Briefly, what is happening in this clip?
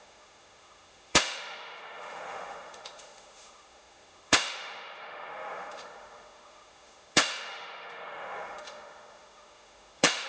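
Smith & Wesson Model 10 .38 Special revolver firing 130-grain full metal jacket rounds.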